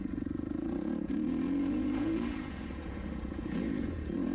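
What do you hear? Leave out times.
Kawasaki KX250XC four-stroke single-cylinder dirt bike engine revving hard on and off the throttle, its pitch climbing and dropping again and again as it runs through the gears.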